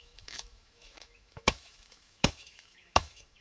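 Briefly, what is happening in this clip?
Hand hoe chopping into soil around cassava roots to dig them out.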